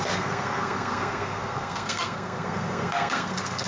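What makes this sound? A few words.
fryer basket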